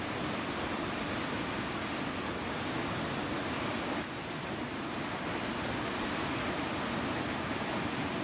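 Föhn storm wind blowing across a wave-tossed lake: a loud, steady rushing noise of wind and breaking waves, with a slight dip about four seconds in. It cuts off suddenly near the end.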